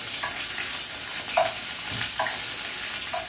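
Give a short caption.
Shrimp sizzling steadily in hot oil in a wok, with scattered clinks and knocks against the pan.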